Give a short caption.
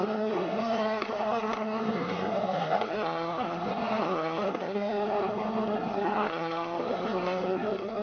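Several Formula Two single-seater race cars with turbocharged four-cylinder engines accelerating past at racing speed. Engine pitch climbs through each gear and drops back at every upshift, with more than one car's engine heard at once.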